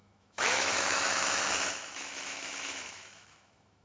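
Electric mini chopper (hand-blender chopper attachment) spinning up about half a second in with a rising whine, then running loud as it blends a liquid soy-teriyaki marinade with ginger and garlic. It drops to a lower level about two seconds in and winds down near the end.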